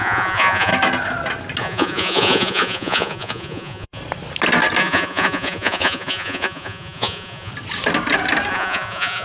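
A slotted metal ladle clinking and knocking against an aluminium pot as boiled eggs are scooped out, and the eggs knocking together as they drop into another pot. The clinks come irregularly, with a dense cluster about halfway through.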